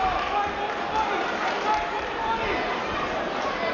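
Crowd of boxing spectators shouting and calling out over one another, many voices at once at a steady, loud level.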